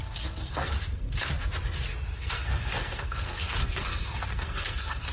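Scattered light rustles and clicks of handling noise over a low steady hum.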